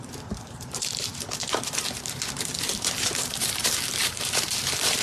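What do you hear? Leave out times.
Crinkling and rustling of something being handled.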